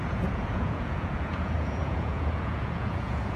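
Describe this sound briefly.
City traffic noise: a steady low rumble of cars.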